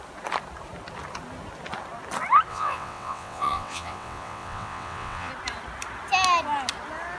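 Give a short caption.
Wind rumbling on the microphone.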